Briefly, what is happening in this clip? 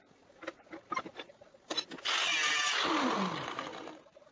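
Metal parts clanking and knocking as they are handled and fitted, with two short bursts of an angle grinder cutting. Each burst winds down in pitch as the grinder spins down.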